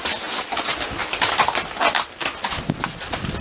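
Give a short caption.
Horses' hooves clopping and knocking on a rocky trail as several horses walk, in an irregular run of strikes with a few sharper clacks on stone.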